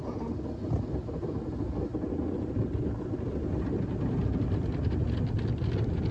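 An automatic car wash working over the car, heard from inside the cabin: a loud, steady rush of water and wash brushes on the glass and body. A quick patter joins in about halfway through.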